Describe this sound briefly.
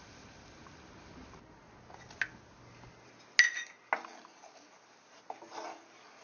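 Water in a saucepan on a gas burner boiling loudly.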